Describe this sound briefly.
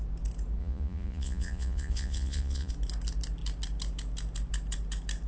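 Rapid light metallic ticking and clicking from small metal facial massage tools (roller heads and fine picks) worked over the face.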